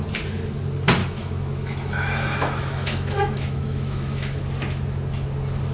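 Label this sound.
glass and chair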